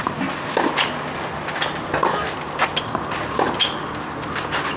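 Tennis rally on a clay court: three sharp racket-on-ball strikes about a second and a half apart, with fainter ball taps between them.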